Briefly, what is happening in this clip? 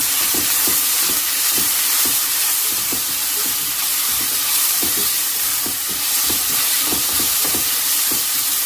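Chopped onions with ginger-garlic paste frying in oil in a nonstick kadai, sizzling steadily while a spatula stirs and scrapes them with many short strokes against the pan.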